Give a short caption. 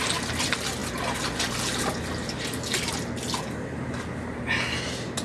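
A cloth rubbing and wiping over a bicycle's frame and handlebars, in many short scratchy strokes with scattered light clicks and knocks.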